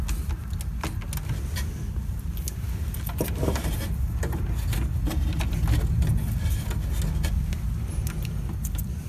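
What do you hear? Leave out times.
Small, irregular metallic clicks and taps from a screwdriver and wires being worked into the terminals of a circuit breaker in an electrical panel.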